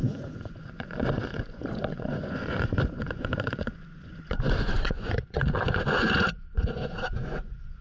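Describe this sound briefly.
Wind buffeting the microphone and water slapping against an inflatable paddleboard, with scattered knocks and scrapes from handling gear on the board.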